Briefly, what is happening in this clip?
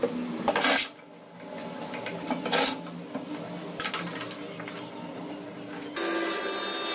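A few sharp knocks and clicks with rubbing as glue is worked onto pallet boards and steel bar clamps are tightened.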